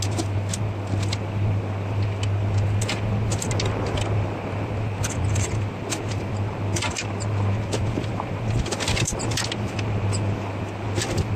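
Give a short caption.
Irregular metallic clinks and taps from a steel breastplate and a steel rule being handled and set down on a metal workbench while crease lines are marked out. A steady low hum runs underneath.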